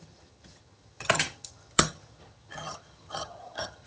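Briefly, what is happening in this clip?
Scissors cutting through stiff paper collar canvas.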